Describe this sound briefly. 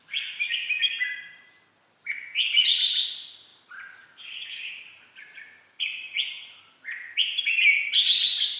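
Red-whiskered bulbul singing.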